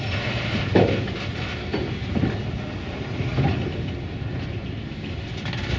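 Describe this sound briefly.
Freight train wagons rolling by, their wheels knocking irregularly over rail joints above a steady low rumble.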